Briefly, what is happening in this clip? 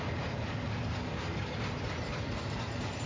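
Double-stack intermodal freight train rolling past at close range: steel wheels clattering over the rail joints under loaded container well cars.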